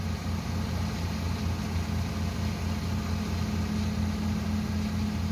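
Diesel engine of a heavy tipper dump truck running steadily with a low pulsing hum while its hydraulic hoist raises the loaded body for tipping.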